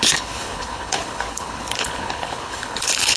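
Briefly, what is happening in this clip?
Clear plastic blister packaging crinkling and clicking as a small knife and fingers pry a sachet out of its tray.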